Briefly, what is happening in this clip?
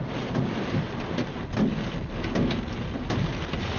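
Heavy thunderstorm rain mixed with hail pelting a car's roof and windows, heard from inside the car: a steady rush of rain with frequent sharp clacks of hailstones striking the car.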